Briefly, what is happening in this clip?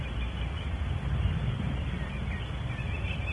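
Steady background hiss with a low rumble, picked up by the nest-box camera's microphone.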